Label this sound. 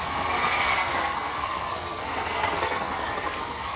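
train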